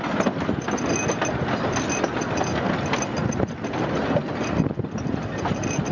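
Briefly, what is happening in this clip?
Narrow-gauge heritage train coaches running along the line, a steady rumble with wheels clicking and clattering over the rail joints.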